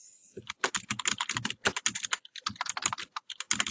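Computer keyboard typing: a quick run of keystrokes starting about half a second in, with a brief pause near the end before a few more keys.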